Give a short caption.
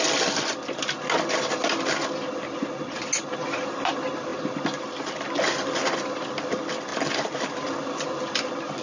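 Plastic food packaging crinkling in bursts as snack bags and packages are handled, with a few sharp knocks of items being set down. A faint steady hum runs underneath.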